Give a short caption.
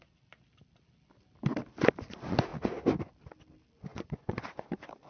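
Handling noise.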